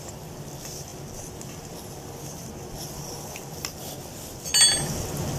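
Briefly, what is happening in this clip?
A plastic spork scraping and tapping faintly in a metal plate of noodles.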